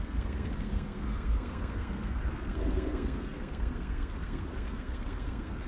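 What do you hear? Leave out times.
Steady outdoor noise: a continuous low rumble under an even hiss, with faint ticks scattered through it.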